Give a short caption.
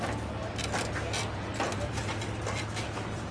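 Footsteps and knocks climbing a boarding ladder and stepping onto a yacht's teak deck: irregular sharp clicks.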